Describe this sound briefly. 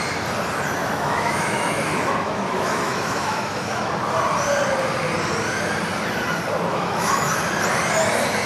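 Several electric off-road RC buggies racing, their brushless motors whining and gliding up and down in pitch as they accelerate and brake, over a haze of tyre and chassis noise.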